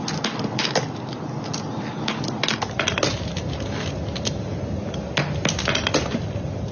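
Irregular sharp clicks and knocks, about fifteen of them at uneven intervals, over a steady low hum.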